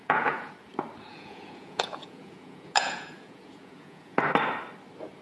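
Glass jars and dishes being handled on a tabletop: a series of knocks and clinks, roughly one a second, the one about three seconds in ringing glassy.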